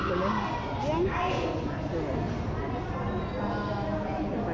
Colegio Pinillos, Mompós, Bolívar, Colombia - Pinillos
Students finishing their day at the courtyard of Colegio Pinillos in Mompox
April 2022